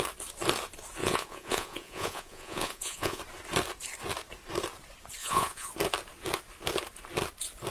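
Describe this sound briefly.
A frozen block of shaved ice being bitten and chewed close up.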